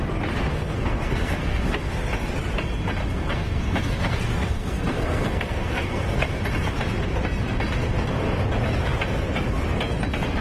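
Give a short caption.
Empty covered hopper cars of a Union Pacific grain train rolling past close by: a loud, steady rumble with the clickety-clack of steel wheels over the rail joints.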